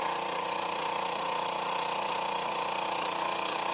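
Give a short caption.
Wilesco toy steam engine running steadily at speed with its flywheel spinning: a continuous mechanical whir with a constant hiss.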